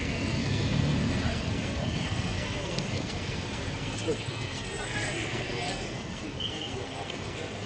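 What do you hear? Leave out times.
Steady road traffic with a low rumble, swelling and easing as cars go past.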